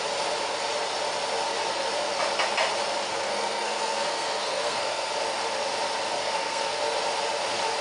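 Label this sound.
facial steamer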